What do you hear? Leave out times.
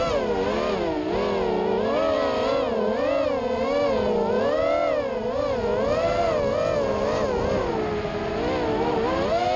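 FPV racing quadcopter's electric motors and propellers whining, the pitch swinging up and down continually as the throttle is worked through the course.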